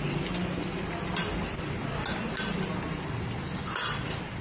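Wooden spatula stirring thick egg-curry gravy in a metal kadhai, with several sharp knocks of the spatula against the pan, the loudest about four seconds in, over a steady hiss.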